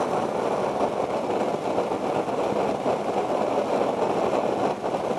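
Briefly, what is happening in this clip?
Homemade copper coil alcohol jet stove burning at full output, a steady, even roar of its vapour jets, still well fuelled.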